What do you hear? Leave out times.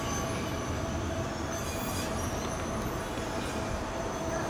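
Amsterdam metro train on line M51 pulling away from the station.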